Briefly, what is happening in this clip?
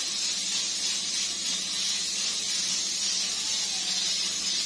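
Gravity-feed air spray gun hissing steadily as it sprays paint, with a low steady hum underneath.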